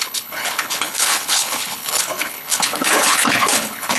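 Metal clanks and scraping as a manual transmission bolted to a stripped 4.6 V8 block is tipped over onto concrete, with a few light knocks and then a loud cluster of clunks about two and a half to three seconds in.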